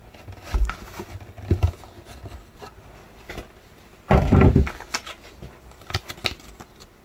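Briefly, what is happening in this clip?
Cardboard knife box being handled and opened by hand: quiet scraping and rustling of the card and its tuck flap, with a paper card slid out.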